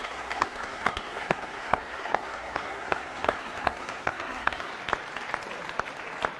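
Theatre audience applauding, a steady crowd of many hands clapping, with one person's claps close to the microphone standing out at about two and a half a second.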